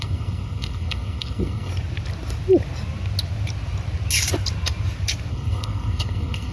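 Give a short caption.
Close-up eating sounds of a person picking apart and eating cooked tilapia by hand: scattered wet clicks, lip smacks and chewing noises at irregular intervals.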